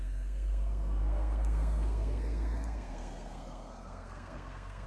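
A car passing on a country road: engine and tyre noise swells over about two seconds, then fades away.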